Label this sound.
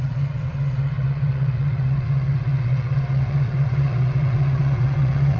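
diesel locomotive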